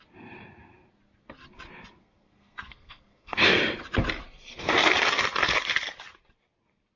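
Sheet of printer paper being crumpled up by hand: two loud bouts of crinkling, the first about three and a half seconds in and a longer one right after, following a few fainter rustles and taps.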